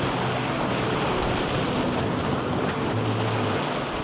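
Open-ocean waves and water rushing along a sailing boat's hull under way, a steady wash of noise with wind buffeting the microphone.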